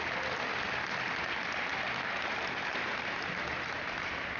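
Audience applauding, a dense patter of many hands clapping that slowly dies down toward the end.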